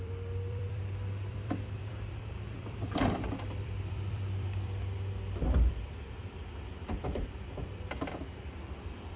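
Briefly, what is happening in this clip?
BMW E93 335i's power retractable hardtop closing.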